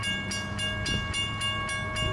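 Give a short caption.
Passenger coaches and a caboose rolling past close by, their wheels clacking and grinding on the rails.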